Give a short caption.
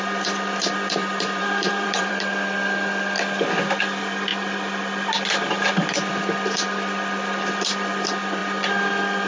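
Kitchen knife chopping red bell peppers on a wooden cutting board.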